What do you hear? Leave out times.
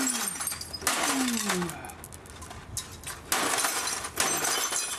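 Repeated hammer blows smashing a plastic inkjet printer, with plastic cracking, crunching and small pieces clattering onto asphalt in irregular bursts.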